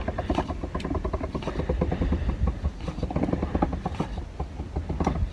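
Manual die-cutting machine being hand-cranked, its rollers pulling the acrylic cutting plates with a metal die through the machine. It makes a fast, faint, even run of clicks, about ten a second.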